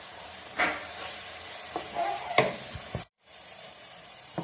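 Chopped onions and tomatoes sizzling in a nonstick frying pan while a wooden spatula stirs them, with a few sharp scrapes and knocks of the spatula against the pan. The sound cuts out for a moment just after three seconds.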